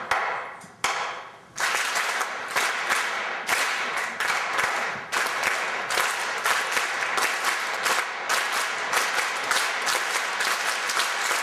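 Theatre audience clapping on a conductor's cues: a few short bursts that stop and start again, then sustained clapping from about one and a half seconds in, with sharp accents a few times a second.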